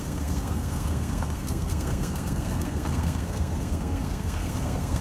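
Vehicle driving slowly along a gravel road: a steady low rumble of engine and tyres.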